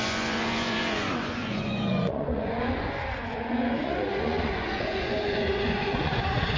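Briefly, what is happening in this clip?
Drift cars running hard past the fence one after another, engine notes sweeping up and down repeatedly as they rev through the slide, with tyres screeching. Loud and continuous, with several passes.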